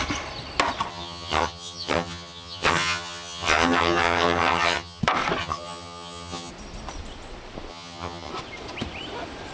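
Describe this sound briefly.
Bamboo poles being split lengthwise with a machete-like blade. Many sharp knocks of the blade striking the wood, with several longer bursts of crackling and splintering as the bamboo splits.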